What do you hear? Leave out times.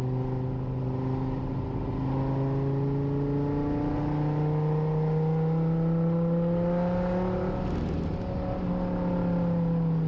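Dodge Viper GTS V10 engine through its side exhaust, heard from inside the cabin while lapping a track.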